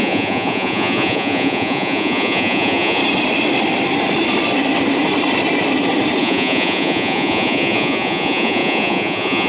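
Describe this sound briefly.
EF65 electric locomotive passing through the station at speed, hauling a train of Chiki flatcars loaded with long welded rails.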